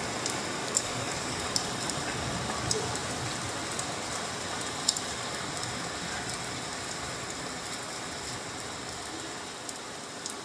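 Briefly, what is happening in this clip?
Steady rain-like hiss, part of the dance's soundtrack played through the theatre speakers, slowly fading, with scattered faint clicks.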